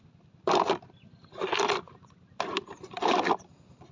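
Plastic toy trucks knocking and scraping against each other and a plastic tub as a toy garbage truck is set in among them: four short clattering bursts, the loudest about three seconds in.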